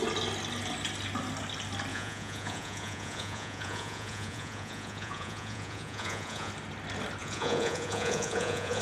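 Distilled water poured steadily from a plastic jug into a tall glass graduated cylinder, filling it toward the 1000 ml mark. A clearer tone comes into the splashing about seven seconds in.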